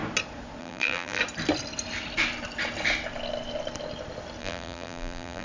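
Gravity-fed tea maker set down on a mug with a sharp clink about a second in, then steeped tea trickling steadily down through its bottom valve into the mug.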